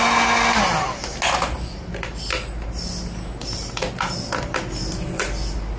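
Handheld heat gun blowing with a steady motor hum, switched off just under a second in as its hum winds down. After that, scattered crackles and sharp ticks of vinyl wrap film being stretched and pressed by hand.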